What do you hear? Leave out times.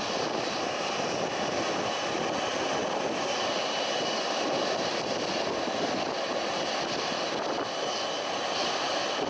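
Boeing 747's four jet engines running at low taxi power as the aircraft taxis: a steady noisy rush with faint high whining tones over it.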